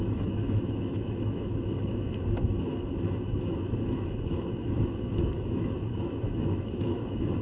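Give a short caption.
Steady wind rush and road noise on the microphone of a bicycle-mounted camera riding up a road.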